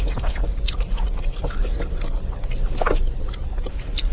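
A person chewing food close to the microphone, with a few short, sharp clicks and smacks scattered through.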